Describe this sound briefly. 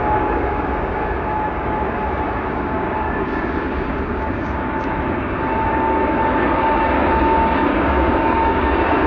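Boeing 747's four jet engines at takeoff thrust during the takeoff roll and liftoff: a loud, steady jet noise with a high fan whine.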